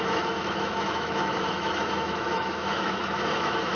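Milling machine running a carbide end mill through a pocket in a metal block at final depth: a steady, even cutting noise with a faint steady hum underneath.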